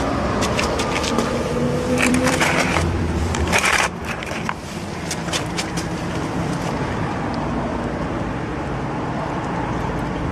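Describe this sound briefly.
Steady street background noise with a vehicle engine passing.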